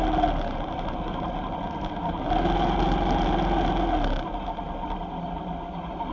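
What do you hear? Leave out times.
A vehicle engine running on the move, its note shifting a little with speed, with a few short quieter stretches.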